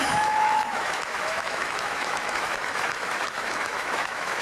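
Large crowd applauding, loudest in the first second.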